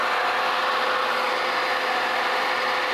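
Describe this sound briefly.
Two Metra EMD F40PH diesel locomotives running, a loud steady engine sound with a constant hum and whine.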